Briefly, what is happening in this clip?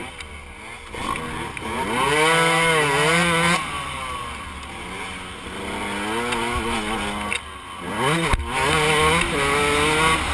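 Dirt bike engine under way on a motocross track, revving up and dropping back several times as the rider accelerates and shifts.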